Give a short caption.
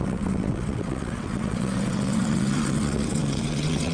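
Ferrari F430 V8 engine running as the car drives alongside.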